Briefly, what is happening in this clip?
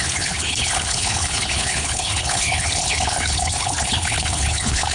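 Small pond waterfall trickling steadily over stacked stone ledges into a shallow pool.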